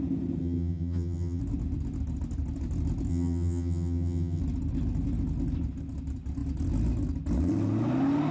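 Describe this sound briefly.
A 5.3 L LM7 V8 through long-tube headers, an equal-length dual exhaust with an X-pipe and Magnaflow Magnapack mufflers.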